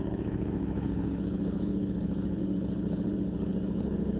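Ducati Streetfighter V4's V4 engine idling steadily, still cold just after being started.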